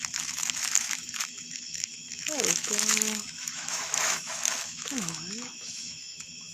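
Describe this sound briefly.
Phone being handled and propped up.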